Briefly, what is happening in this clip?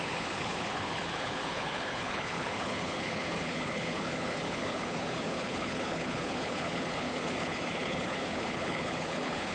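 Steady loud drone of a helicopter's engine and rotors heard from inside the cabin, unbroken throughout, with a faint steady high tone above it.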